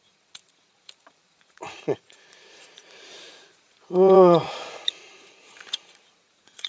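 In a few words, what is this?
diecast toy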